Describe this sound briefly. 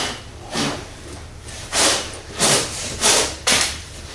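A fabric laptop bag being unzipped and a laptop slid out of it.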